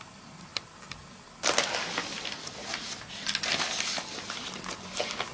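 Rustling, crinkling handling noise that starts suddenly about one and a half seconds in and runs for several seconds, with a few faint clicks before it.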